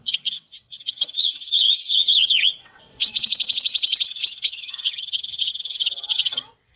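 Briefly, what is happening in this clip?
Silver-eared mesia singing.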